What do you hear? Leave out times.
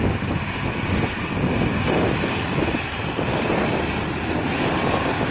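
Tractor diesel engine running steadily under load while pulling a reversible mouldboard plough through the soil.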